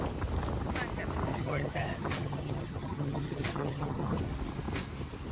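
Wind buffeting a phone microphone outdoors: a loud, steady low rumble, with faint voices under it.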